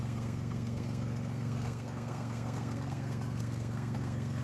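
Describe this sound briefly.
Diesel water-pump engine converted to run on LPG from a cooking-gas cylinder, running steadily and driving a water pump, with water pouring out of the pipe.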